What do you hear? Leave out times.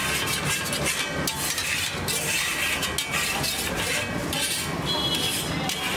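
A long metal spatula scraping across a large flat metal griddle, with a few sharp metal-on-metal knocks scattered through.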